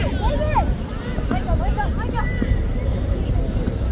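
High-pitched shouts and calls of young football players, several voices overlapping across the pitch, over a steady low rumble.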